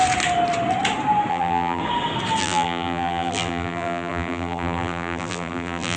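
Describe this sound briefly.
Fresh corn husks being torn and snapped off the cobs by hand, in a series of sharp crackling rips.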